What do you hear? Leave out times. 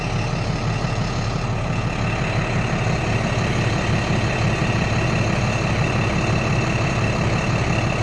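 Large truck's engine running steadily with a low hum, heard from inside the cab.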